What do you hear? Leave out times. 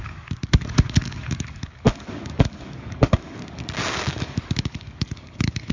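Ground-fired fireworks, many Roman candles at once, popping rapidly as they shoot their stars up, with a dense stream of bangs and crackle and brief bursts of hissing.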